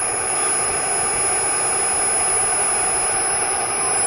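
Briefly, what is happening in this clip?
Small gas-turbine engine of a scale T-45 Goshawk RC model jet idling: a steady high whine over a rushing noise.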